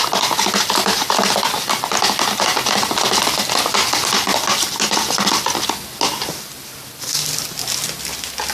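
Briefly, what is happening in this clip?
Slime glue mixture with red food colouring being stirred in a clear plastic tub. Scattered sticky clicks and one sharper knock come first.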